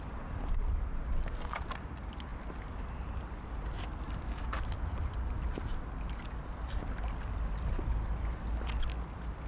Innsbruck, Waltherpark am Inn Österreich - Frühling am Inn
walther, park, vogel, weide, schritte am inn, wasser, wellen, leute an promenade, lachen, waltherpark, vogelweide, fm vogel, bird lab mapping waltherpark realities experiment III, soundscapes, wiese, parkfeelin, tyrol, austria, anpruggen, st.